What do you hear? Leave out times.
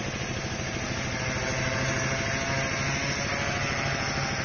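Agricultural spraying drone flying over a crop field.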